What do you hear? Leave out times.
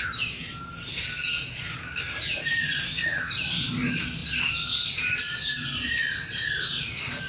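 Small birds chirping continuously, a dense run of short, quick falling chirps.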